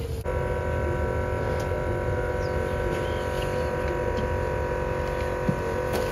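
Cybertruck's air-suspension compressor starting up about half a second in and running with a steady hum as it raises the truck's ride height.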